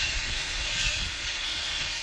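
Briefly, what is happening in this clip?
Intermodal freight train cars rolling past.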